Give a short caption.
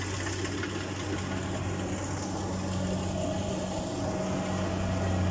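Rice combine harvester running as it reaps.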